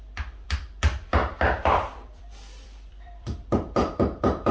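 Claw hammer tapping brown plastic wall plugs into drilled holes in a masonry wall. About six sharp strikes, a pause, then a quicker run of about seven strikes.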